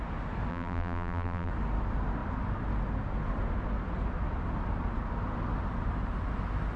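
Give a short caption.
Steady road traffic noise from a busy street, with a low rumble throughout.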